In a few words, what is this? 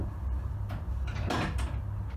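signal lever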